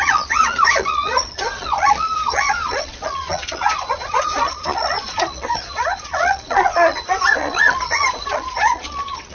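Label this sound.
puppy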